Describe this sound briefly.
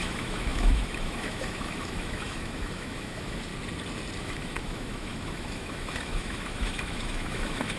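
Water sloshing and lapping around a kayak as it is paddled past sea-cave rock.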